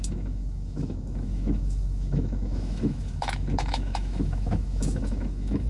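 Toyota Camry SE engine idling, a steady low hum heard from inside the car, with soft low thumps through it and a quick run of light sharp clicks about three to three and a half seconds in.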